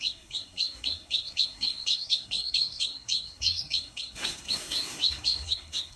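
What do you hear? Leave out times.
Newly hatched chicks peeping.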